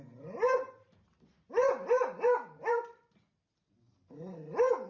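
Beagle barking in short calls that each rise in pitch: one bark, then a quick run of four, then two more near the end.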